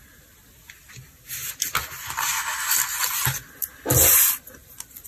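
Paper rustling and sliding as Happy Planner pages are handled and shifted across a table, with a few light clicks and a short, louder swish about three-quarters of the way through.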